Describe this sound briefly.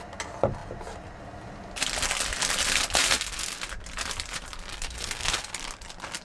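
Plastic bags rustling and crinkling in several bursts as shredded cabbage and tempura scraps are tipped out, between them chopsticks clicking and scraping against a metal mug as okonomiyaki batter is stirred.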